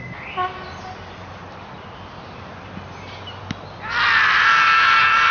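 A single sharp knock, then cricket fielders shouting a loud appeal together for a wicket, several voices held for a couple of seconds from about three and a half seconds in.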